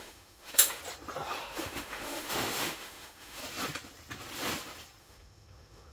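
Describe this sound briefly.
Rustling and handling noise of clothing and gear.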